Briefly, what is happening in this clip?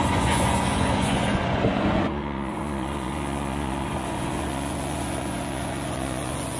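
Compact John Deere tractor with a front loader, its engine running steadily at a constant speed.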